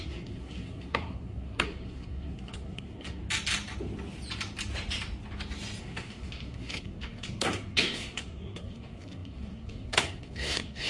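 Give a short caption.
Irregular clicks, knocks and short scrapes of aluminium sliding-window profiles and plastic roller carriages being handled and seated back onto the rail, over a faint steady hum.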